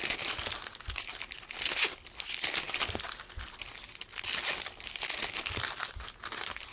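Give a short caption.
Foil wrappers of 2015 Topps Valor Football trading-card packs crinkling and tearing as packs are ripped open by hand, in irregular repeated bursts.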